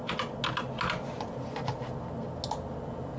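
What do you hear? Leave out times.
Computer keyboard keystrokes.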